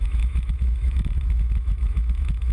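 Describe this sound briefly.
Wind buffeting the microphone during a fast road-bike descent: a steady, loud low rumble, with the hiss of bicycle tyres on a wet road beneath it.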